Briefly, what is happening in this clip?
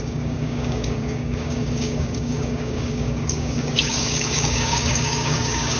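Water running steadily from a tap.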